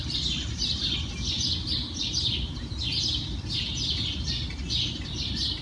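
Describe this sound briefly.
Many small birds chirping and singing at once in a dense, continuous early-morning spring chorus of short high chirps. A low steady rumble runs underneath.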